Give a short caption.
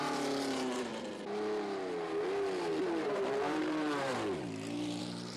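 1970s Formula One racing engines at speed.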